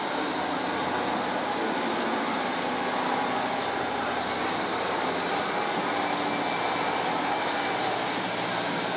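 A GWR Hitachi Intercity Express Train (Class 800-series) running in along the platform, with steady train running noise and faint high steady whines over it. The sound cuts in suddenly just after the start.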